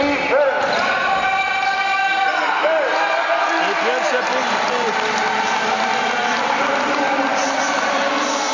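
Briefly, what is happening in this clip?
Live youth basketball play in a large sports hall: the ball dribbling on the hardwood court, with players' and bench voices calling out throughout.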